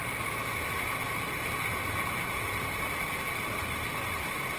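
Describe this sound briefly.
Steady rush of whitewater pouring over a rock ledge into a river play wave.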